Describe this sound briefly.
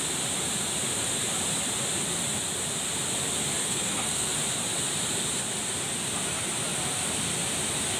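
Waterfall pouring heavy, muddy flow into its plunge pool: a steady, loud rush of falling water.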